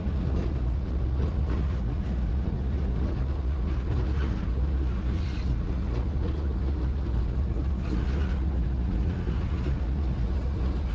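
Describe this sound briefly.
Cummins HBI-600 naturally-aspirated 11-litre six-cylinder diesel engine of a 1949 General Electric diesel-electric locomotive running steadily, with occasional light clicks and creaks.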